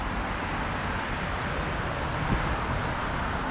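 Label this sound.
train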